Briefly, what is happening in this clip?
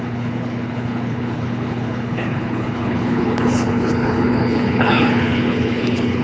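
A steady low mechanical hum.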